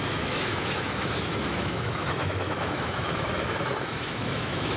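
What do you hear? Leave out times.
Freight wagons of a long intermodal train rolling past at speed: a steady clatter of steel wheels on the rails.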